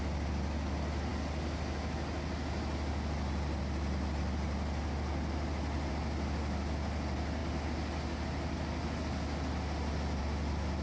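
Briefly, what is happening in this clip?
Large sawmill band saw running steadily with a deep hum and a broad hiss while sawing a big trembesi (rain tree) log.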